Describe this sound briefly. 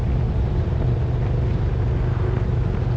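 KTM 1290 Super Duke GT's V-twin engine running at steady, easy revs while riding, under a heavy steady low rumble.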